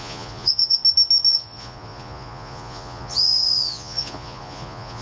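Dog-training whistle blown in a rapid run of about seven short pips, then one longer blast that drops in pitch at its end: a handler's whistle signals to a working flushing spaniel.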